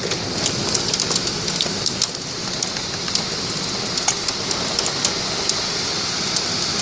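Heavy thunderstorm rain pouring steadily, with many sharp ticks of drops striking close by.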